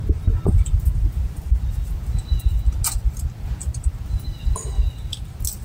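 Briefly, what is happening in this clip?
Eastern gray squirrel eating on a wooden rail: faint, irregular clicks of its teeth gnawing food, over a low steady rumble.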